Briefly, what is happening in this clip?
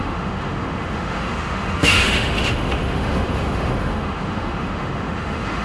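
Steady outdoor traffic rumble.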